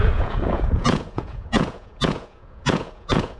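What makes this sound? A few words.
handgun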